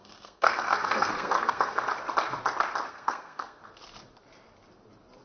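Audience applauding, starting suddenly about half a second in and dying away about three and a half seconds later.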